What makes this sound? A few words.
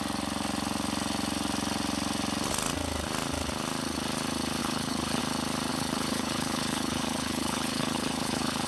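small engine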